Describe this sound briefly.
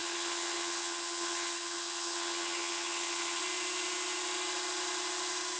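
Belt grinder running with a steady hum and whine while a thin wooden template is sanded against the abrasive belt.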